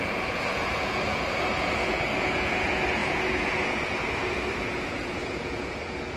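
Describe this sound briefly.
ZSSK class 350 dual-system electric locomotive and its passenger coaches departing.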